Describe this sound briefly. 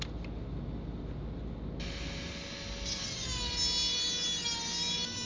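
A handheld micromotor rotary tool with a small abrasive point grinds a 3D-printed metal pen barrel.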